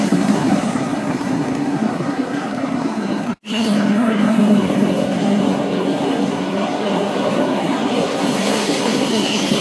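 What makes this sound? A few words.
car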